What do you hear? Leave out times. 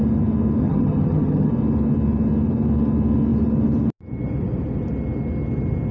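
Steady in-cabin noise of an Airbus A319 in flight, heard from a window seat beside the wing: the rushing drone of the underwing jet engine and airflow.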